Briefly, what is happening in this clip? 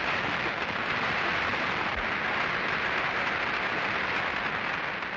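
A large hall audience applauding, a dense, steady sound of many hands clapping on an old recording.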